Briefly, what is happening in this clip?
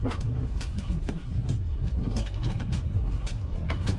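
Steady low rumble of a fishing boat's engine and wind.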